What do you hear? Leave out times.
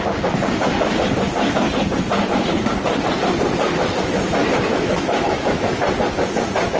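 A steam-hauled passenger train running, heard from an open carriage window: a steady, rapid clatter of wheels over the rails.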